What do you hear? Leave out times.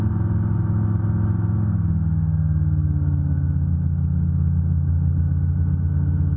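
Engine and pusher propeller of a Celier Xenon gyroplane, heard from inside its cockpit, running steadily at flying power.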